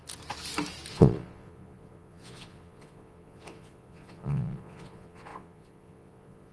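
Thick 6 mm cotton macramé cord rubbing and scraping as it is handled and pulled into knots close to the microphone, with one sharp knock a little over half a second in. Scattered small brushing sounds follow, with a short low sound about halfway through.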